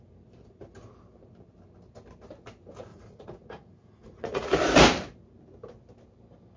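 Green pepper pieces being set onto the blade grid of a Sharper Image manual vegetable chopper with small taps and rustles, then, about four and a half seconds in, the lid is pressed down and forces the peppers through the blades in one loud press lasting about a second.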